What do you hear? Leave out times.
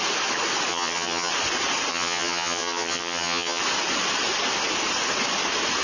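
A steady rushing noise like running water.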